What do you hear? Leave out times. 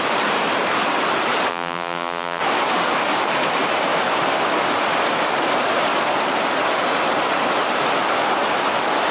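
Whitewater of a waterfall rushing and churning down a broad, bare rock slab at close range.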